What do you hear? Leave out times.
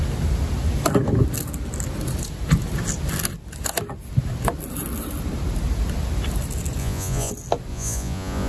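Blue painter's tape being slowly peeled off wood, giving scattered soft crackles and clicks over a steady low rumble.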